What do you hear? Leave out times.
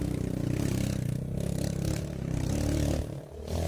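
Motorcycle engine running as it rides a rough dirt track, with clattering and scraping from the bumps.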